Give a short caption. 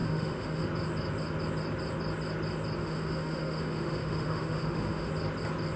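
Insect chirping in a rapid, even, high-pitched pulse, over a steady low hum.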